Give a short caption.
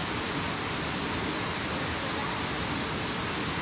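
Tall waterfall pouring down onto rocks: a loud, steady, even rush of falling water.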